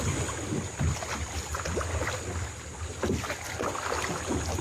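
Water splashing and lapping around a small paddled outrigger boat, with a few short sharp knocks, the loudest near the end.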